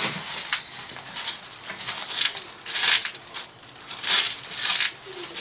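Handling noises from small parts on a workbench: several short scraping and rustling sounds, the loudest about two and a half and four seconds in, as screws and the laptop's plastic case are handled.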